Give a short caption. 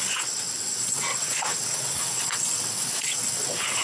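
Steady high-pitched drone of an insect chorus with a thin constant whine on top.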